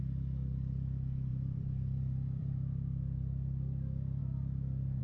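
Car engine running steadily at low revs, a continuous low hum.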